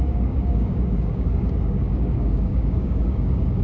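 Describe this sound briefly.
Cabin noise of an Airbus A319 rolling out on the runway after landing, ground spoilers deployed: a loud, steady low rumble of wheels and airflow.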